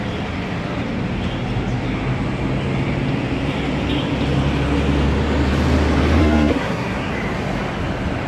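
City street traffic running steadily, with a low engine rumble that builds over a few seconds and cuts off suddenly about six and a half seconds in.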